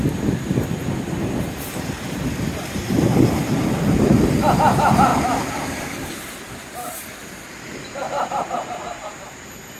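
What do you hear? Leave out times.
Street traffic.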